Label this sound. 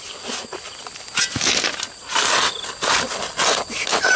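rooster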